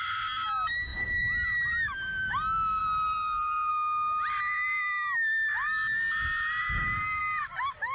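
Two young women screaming on a Slingshot reverse-bungee ride: long, high held screams, often two voices at once, breaking into short, quick shrieks near the end. Wind rumbles on the microphone underneath.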